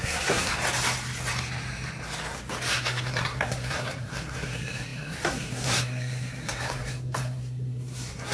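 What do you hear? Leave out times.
Stiff cardstock being handled, creased and pressed into shape by hand: scattered rustles, taps and crinkles of paper, over a steady low hum.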